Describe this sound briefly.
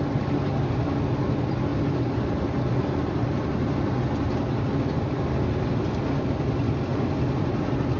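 Combine harvester's diesel engine and harvesting machinery running steadily, heard from the operator's seat as it drives through standing wheat.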